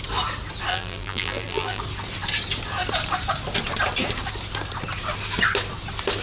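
Chickens clucking on and off, mixed with short, sharp wet slaps and splashes from small fish being handled in a shallow basin of water; the two loudest slaps come near the end.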